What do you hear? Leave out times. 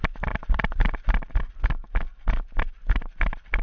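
Running footsteps with the jolting of a body-worn action camera and kit.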